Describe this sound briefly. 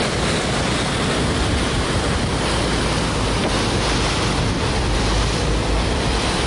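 Wind buffeting the microphone over the steady rush of sea water along the hull of a moving tour boat.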